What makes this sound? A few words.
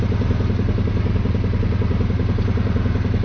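impact wrench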